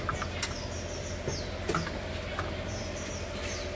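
Small birds chirping in quick short calls, over a steady low hum, with a few sharp clicks and knocks from handling under the hood.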